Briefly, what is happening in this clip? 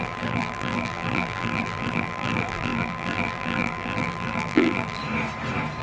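Wire whisk beating a chocolate cream in a bowl.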